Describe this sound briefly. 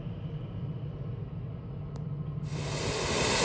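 Jet airliner engines.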